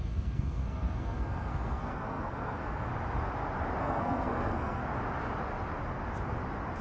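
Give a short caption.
Steady outdoor city ambience: a continuous low hum of distant traffic, with a couple of faint ticks.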